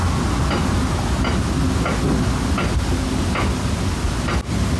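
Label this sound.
winch ratchet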